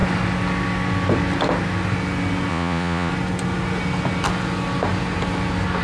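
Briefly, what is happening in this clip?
A few faint, sharp metallic clicks and taps as a steel C-clamp, bolt and washers are handled and fitted up under a pickup's bed rail, over a steady low hum.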